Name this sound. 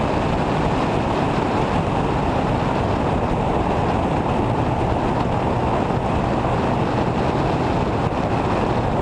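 race car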